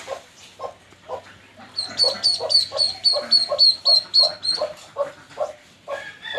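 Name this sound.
duckling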